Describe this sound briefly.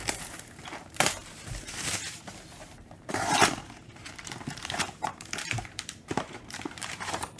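Foil trading-card packs handled and ripped open by hand: quiet crinkling and crackling of the wrappers.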